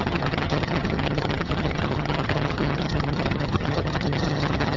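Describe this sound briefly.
Small-block Chevy 350 V8 of a hand-built trike running steadily at road speed, with wind buffeting the microphone.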